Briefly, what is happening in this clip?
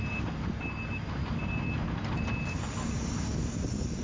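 Case CX130D long-reach excavator's diesel engine running steadily while it works its boom and bucket.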